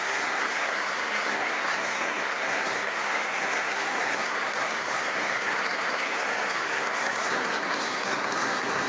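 Audience applauding steadily, a dense sustained clapping in a reverberant stone church hall, in response to the end of a lecture.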